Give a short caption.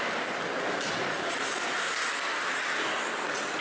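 Steady rinkside noise of an ice hockey game in an echoing indoor arena: skates scraping the ice and sticks on the puck under a constant wash of crowd and bench noise.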